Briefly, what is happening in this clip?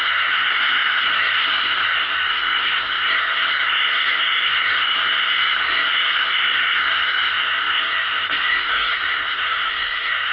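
Steady wind and road noise from riding a motorbike, with a faint engine hum that wavers slightly with speed. A few brief clicks break through it.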